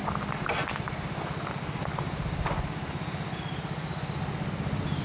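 An engine running steadily in the background: a low, evenly pulsing rumble. A few light clicks come about half a second in and again about two seconds in.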